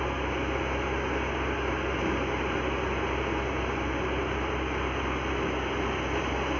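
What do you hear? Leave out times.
Tractor-driven threshing machine running steadily as pigeon pea (arhar) plants are fed in: the tractor's diesel engine drones under load beneath the whir and rush of the thresher's drum and fan.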